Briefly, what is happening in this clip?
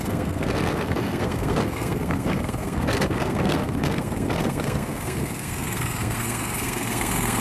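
Helicopter on the tarmac with its rotors turning and engines running.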